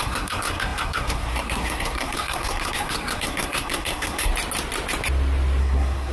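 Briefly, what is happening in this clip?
An egg being beaten with a metal utensil in a stainless steel bowl.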